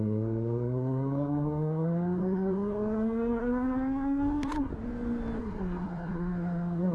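Kawasaki ZX-10R's inline-four engine pulling hard, its pitch rising steadily for nearly five seconds as the bike accelerates. A short sharp click, then the note falls as the throttle is closed and settles to a steady lower drone.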